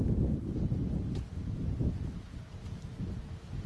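Wind buffeting the camcorder's microphone: a low rumble that eases somewhat in the second half.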